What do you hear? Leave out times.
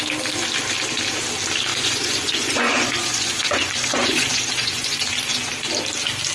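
Chicken pieces sizzling and crackling in hot mustard oil in a pan.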